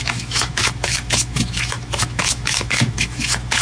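Tarot cards being shuffled by hand: a string of quick, uneven card slaps and flicks, a few per second.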